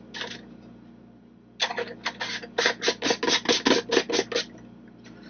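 Lens bezel being twisted back onto the head of a Kobra UV scorpion flashlight, plastic scraping on its threads: a few clicks at first, then after a pause a quick run of scraping clicks, about five a second, lasting about three seconds.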